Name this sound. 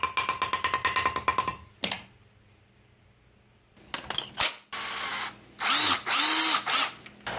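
hammer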